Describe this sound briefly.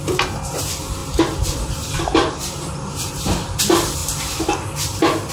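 Pot of soup broth boiling.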